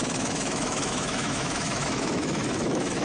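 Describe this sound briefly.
Steady helicopter noise heard from on board, the engine and rotor running at constant power in a dense, even rumble.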